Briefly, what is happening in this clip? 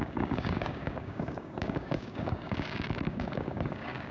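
Aerial fireworks display going off.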